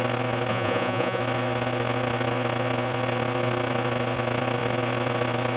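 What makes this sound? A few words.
milling machine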